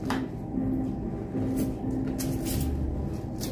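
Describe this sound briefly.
Small items being handled and packed into a fabric camera bag: scattered light rustles and clicks.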